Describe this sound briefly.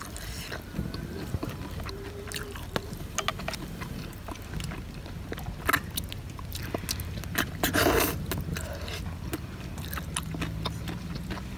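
A person eating cooked snails by hand.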